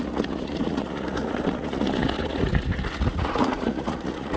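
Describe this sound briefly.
Mountain bike descending a rocky trail: tyres and frame rattling over stones.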